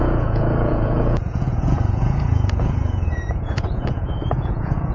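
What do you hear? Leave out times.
Honda ADV 160 scooter's single-cylinder engine running steadily while riding over a dirt road.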